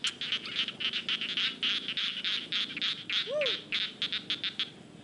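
Frogs calling in chorus: fast, high-pitched rattling calls repeated over and over, dying away about four and a half seconds in. A single short, lower call that rises and falls comes a little past halfway.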